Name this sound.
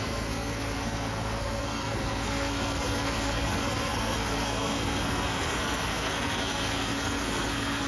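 mini excavator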